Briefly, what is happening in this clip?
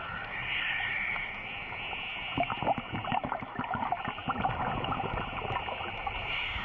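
Muffled underwater sound of a scuba dive: a diver's regulator exhaust bubbles rumbling and gurgling in two long bursts, over a steady hiss with a faint wavering whine.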